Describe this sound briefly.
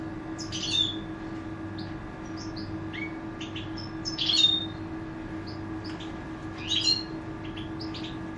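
A flock of European goldfinches chirping.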